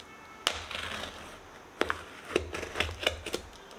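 Small kitchen knife slitting the tape seal on a cardboard carton: a sharp click under a second in, a short scrape, then a run of small clicks and taps on the cardboard.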